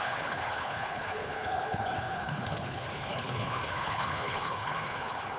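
Basketball game on an indoor court: the ball bouncing on the floor in irregular sharp knocks over a steady background, with some drawn-out high tones.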